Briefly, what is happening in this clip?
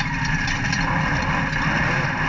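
Dirt-track race car's engine at racing speed, heard loud from inside the cockpit, with wind and rumble. Its note rises and falls repeatedly as the throttle comes off and back on.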